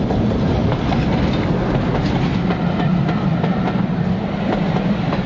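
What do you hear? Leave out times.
Mainline diesel locomotive approaching and passing close with its coaches, its engine running and the wheels clattering over the rail joints.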